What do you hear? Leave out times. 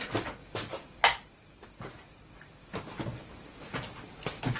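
Geiger counter with a Soviet-era STS detector tube clicking at irregular, random intervals as it counts the ambient background radiation.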